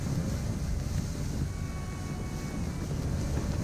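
Strong wind making a steady low rumble on the microphone and against the ice-fishing tent.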